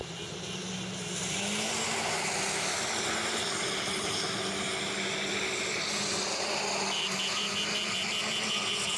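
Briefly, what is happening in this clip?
Engines of drifting SUVs and pickups revving, with tyres spinning on wet pavement.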